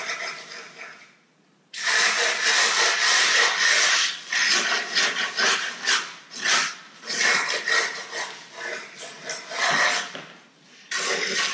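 Scooter grip tape being scraped and cut along the deck edge with a utility knife: a rough, rasping noise in long strokes with short pauses, including one gap about a second in.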